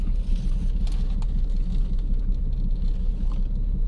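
Steady low rumble of a vehicle heard inside a parked car's cabin, with faint scattered clicks from a man chewing a toasted bagel.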